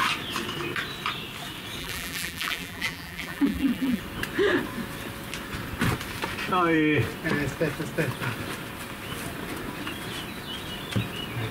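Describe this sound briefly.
A quiet stretch with scattered small clicks and taps and a few brief, low voices.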